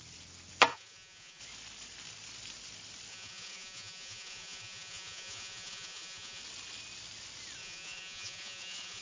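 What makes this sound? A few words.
hose water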